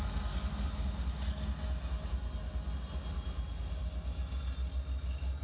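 Two Norfolk Southern diesel locomotives running as rear distributed-power units on a coal train pass by and move away. Their engine sound drops off about one and a half seconds in, leaving a steady low rumble.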